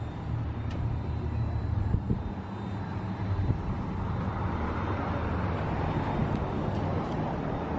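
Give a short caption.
Steady low engine rumble of road traffic.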